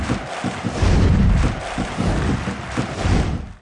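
Outro logo sting: a rushing swoosh with several deep bass hits, fading out just before the end.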